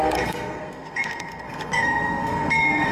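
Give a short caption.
Norfolk Southern diesel locomotive's multi-tone air horn sounding for a grade crossing.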